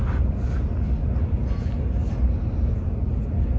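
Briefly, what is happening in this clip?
Steady low background rumble, with no distinct event standing out.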